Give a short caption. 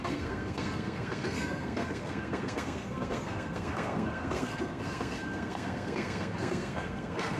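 Huron & Eastern freight train cars rolling steadily past: a continuous clatter of wheels over the rail joints, with a thin, steady high ringing tone held above it.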